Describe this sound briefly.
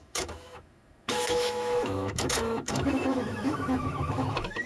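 Silhouette Cameo 3 vinyl cutter.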